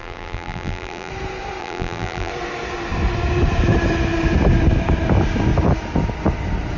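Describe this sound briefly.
A 15-car JR Joban Line rapid electric train arriving at the platform.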